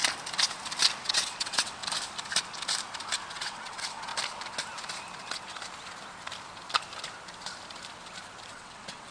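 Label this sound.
horse hooves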